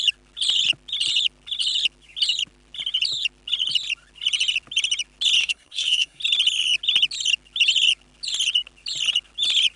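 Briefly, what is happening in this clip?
Budgerigar chicks in the nest box begging to be fed.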